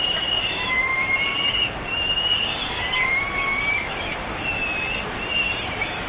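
Peregrine falcon chicks' food-begging calls: faint, thin, drawn-out high calls repeated one after another, most held level and a couple rising slowly in pitch, over a steady background hiss.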